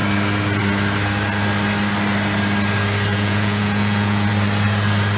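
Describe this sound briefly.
Water from small waterfalls pouring and splashing into a koi pond, an even rushing, with a steady low mechanical hum running under it.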